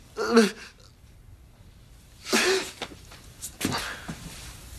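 A man crying into his hand: a few short, muffled sobs and sniffs with quiet gaps between them.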